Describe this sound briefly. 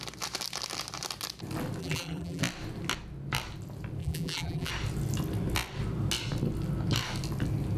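A seasoning packet is torn open and crinkled by hand.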